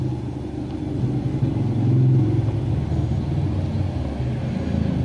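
A motor vehicle's engine running with a low rumble, swelling about one and a half seconds in and then easing back to a steady hum.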